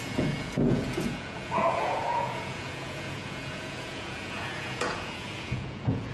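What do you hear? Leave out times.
Hand mixing cauliflower florets with flour and spice powder in a bowl: soft handling with a few knocks.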